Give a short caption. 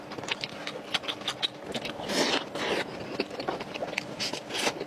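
Close-miked chewing and mouth sounds of someone eating a soft steamed bun (baozi): wet smacks and clicks at irregular intervals.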